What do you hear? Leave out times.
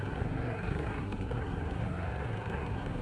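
Harley-Davidson Sportster's V-twin engine running steadily as the motorcycle rides along, heard from the rider's seat.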